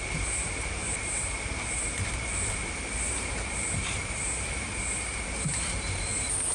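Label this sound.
insects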